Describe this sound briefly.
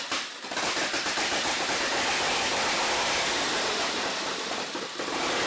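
Vintage V-twin motorcycle engine starting on the workshop stand.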